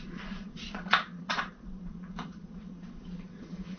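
Several short metal clinks and rattles, spaced irregularly, of hand tools being handled as a 5mm hex key is picked out for the crank bolts, over a steady low hum.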